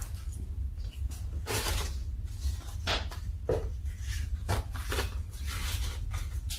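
Paper and art materials being handled on a worktable: a string of short soft rustles and scrapes, a few seconds apart, over a low steady hum.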